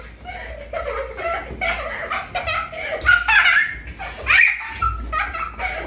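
Young girls laughing and giggling during rough play, with the loudest, highest laughs about halfway through.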